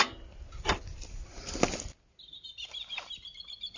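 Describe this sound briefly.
Parts and tools being handled.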